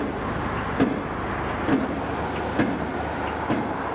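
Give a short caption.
Steel sheet piles being driven by a crane-suspended pile hammer.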